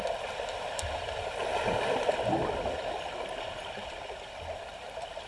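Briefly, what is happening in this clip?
Pool water heard underwater.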